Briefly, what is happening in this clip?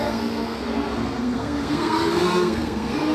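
Mod-Lite dirt-track race car engines running at speed, their pitch dipping and climbing again a few times as the cars accelerate.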